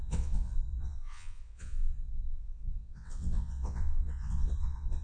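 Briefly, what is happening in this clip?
Typing on a computer keyboard: irregular runs of keystrokes with pauses between them, each key a click over a dull thud.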